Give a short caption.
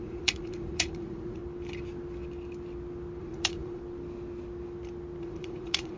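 Small sharp plastic clicks, about eight spread irregularly, from a dismantled Mercedes ignition switch being handled and its key barrel turned through its positions against the spring-loaded cams and contact pins. A faint steady hum runs underneath.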